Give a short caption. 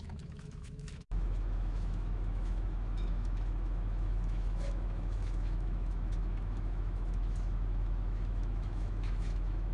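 A husky eating scraps of food, small crunchy clicks of chewing.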